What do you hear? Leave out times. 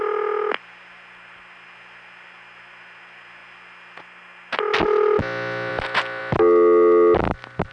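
Telephone ringback tone on a long-distance line.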